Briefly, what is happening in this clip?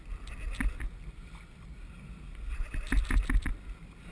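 Wind buffeting the microphone and water slapping against a small boat's hull, with scattered short knocks and handling sounds.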